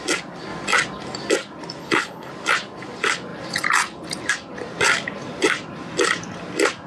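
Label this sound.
ice chewing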